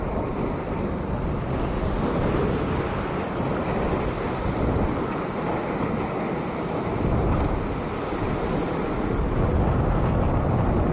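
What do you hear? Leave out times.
Sea swell surging and washing over a rock ledge, with wind buffeting the microphone.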